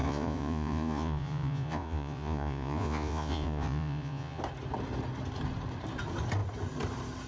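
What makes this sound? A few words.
garbage truck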